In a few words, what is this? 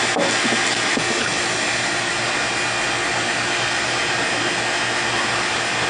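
headlight motor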